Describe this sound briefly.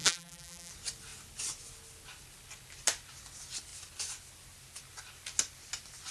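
Glossy, thin playing cards being slid off a stack and laid down one at a time on a wooden tabletop. The result is quiet, irregular taps and short slides, with a few sharper clicks.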